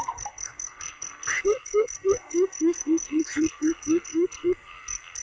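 Crickets trilling in fast, even pulses, with a few short higher calls over them. From about one and a half seconds in, an animal gives a run of about a dozen deep hooting notes, some four a second, which stops about a second before the end.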